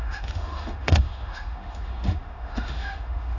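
A few sharp clicks as bare power-seat harness wires are touched to the terminals of a cordless-drill battery, the loudest about half a second in and another past the middle, over a steady low rumble.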